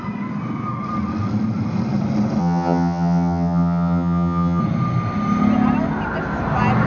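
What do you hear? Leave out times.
Test Track ride vehicle rolling along its track through the show building.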